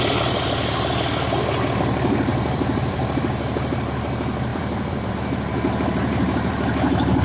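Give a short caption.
A 2005 Cummins ISC-285, an 8.3-litre inline-six turbo diesel, running on a test stand at a steady idle.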